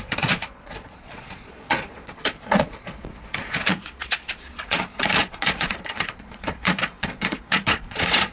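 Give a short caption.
Mechanical clicks and clunks from a 1980s Ferguson 3T17 radio cassette player: its piano-key transport buttons being pressed and the cassette door opening.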